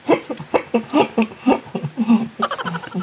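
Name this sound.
laughter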